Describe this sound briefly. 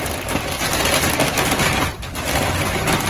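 Brown kraft packing paper and tissue paper crinkling and rustling as they are pulled and crumpled out of a cardboard box, in long stretches broken by a few short pauses.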